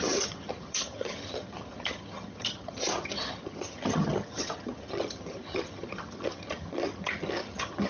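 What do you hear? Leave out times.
Close-up eating sounds from a person's mouth: irregular crunchy bites and chewing, made up of many short, sharp crunches and wet mouth clicks.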